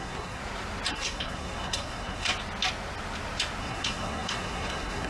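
About eight light, irregularly spaced metal clicks as M8 nuts are threaded by hand onto the bolts of a steel cargo shelf bracket.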